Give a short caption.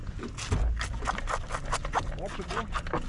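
Knife cutting fish into chunks of cut bait on a boat's cutting board.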